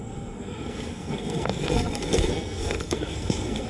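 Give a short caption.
Tall grass and dry stems rustling and snapping as a person moves through them.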